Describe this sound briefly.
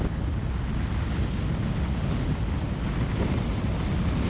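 Car engine pulling away.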